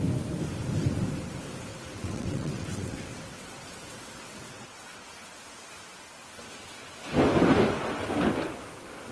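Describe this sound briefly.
Steady rain hiss with two rolls of thunder.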